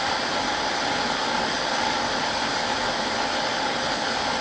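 Steady faint hiss of room tone and microphone noise, with no distinct sounds in it.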